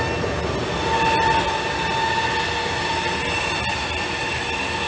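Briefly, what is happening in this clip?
CNC nesting router running: steady machine noise with a high whine that comes in and out, as its gantry and vacuum lifter carry a sheet of board onto the bed.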